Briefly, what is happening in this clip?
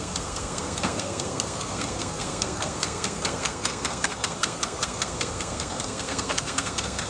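Eggs being beaten in a steel bowl with a wire whisk.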